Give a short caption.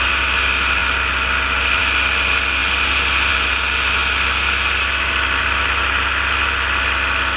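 Paramotor engine running steadily at a constant throttle in flight, a loud even drone that neither rises nor falls.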